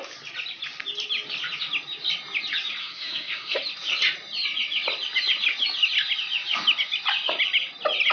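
Aseel chickens clucking now and then over a dense, constant chatter of short, high chirps.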